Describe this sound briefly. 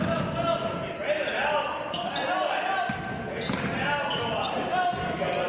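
Gym sounds of a high school basketball game in a large, echoing hall: many overlapping voices from players and spectators, with a ball bouncing on the hardwood.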